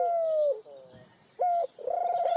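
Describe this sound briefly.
Red-billed hornbill calling.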